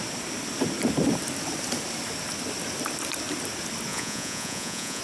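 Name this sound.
pouring water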